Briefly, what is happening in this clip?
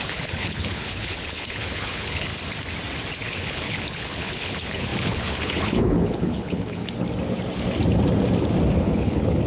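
Heavy rain pouring steadily.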